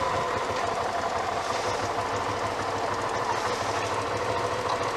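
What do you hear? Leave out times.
Hyosung GT650R's V-twin engine running as the motorcycle is ridden slowly, with road noise.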